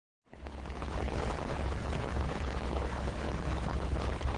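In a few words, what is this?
rain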